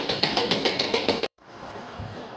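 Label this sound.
hydraulic breaker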